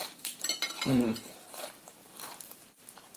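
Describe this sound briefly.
Close-up eating sounds of crispy fried chicken skin being bitten and chewed: a run of short crackling crunches and wet mouth clicks.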